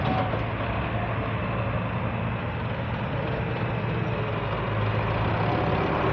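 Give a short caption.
Diesel engine of a Belarus 510 tractor running steadily close by, a low, even sound.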